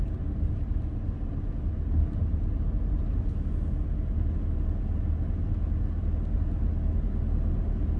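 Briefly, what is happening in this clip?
Steady low road and engine rumble heard from inside a car's cabin while it drives along at a constant pace.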